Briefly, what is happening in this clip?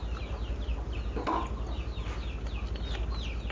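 Crested porcupine gnawing a cut pumpkin, with a few sharp crunches.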